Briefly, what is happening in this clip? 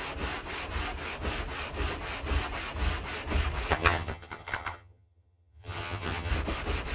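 Aluminium cylinder head of a Subaru EJ25 engine sliding back and forth on WD-40-lubricated sandpaper over a flat tile.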